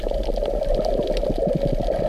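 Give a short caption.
Muffled underwater water noise heard by a submerged camera.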